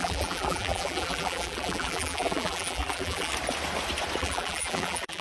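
Shallow river water splashing and sloshing steadily with many small irregular splashes, as when wading through a riffle; about two-thirds of the way through it cuts off suddenly to a quieter, even rush of flowing water.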